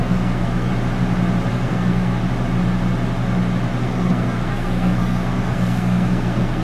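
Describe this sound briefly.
A steady low hum over a faint even hiss, wavering slightly without stopping.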